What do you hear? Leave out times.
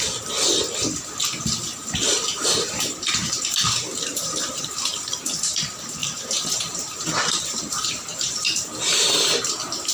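Close-miked wet eating sounds: chewing and lip smacking on rice with chutney and curry, and fingers squishing and mixing the rice on a steel plate. Short, irregular clicks and smacks follow one another throughout.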